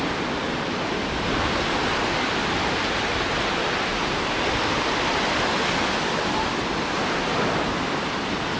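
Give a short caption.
Ocean surf washing onto a beach in a steady rush.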